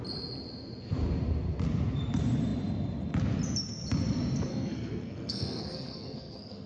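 Basketball bouncing on a sports hall's wooden court during play, several irregular thuds, with short high squeaks of trainers on the floor.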